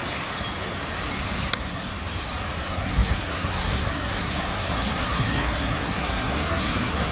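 Diesel engine of a DB Class V65 locomotive running under load as it hauls a train of coaches at low speed, a steady low rumble that grows slowly louder as it approaches.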